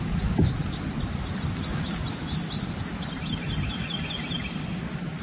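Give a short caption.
A bird singing a rapid run of high chirps over a low background rumble.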